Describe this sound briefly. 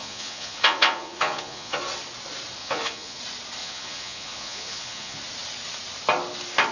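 Chopped bacon sizzling on a hot steel Blackstone flat-top griddle.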